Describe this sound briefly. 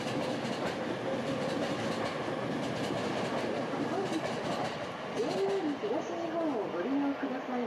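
Electric commuter trains on the JR Sobu Line.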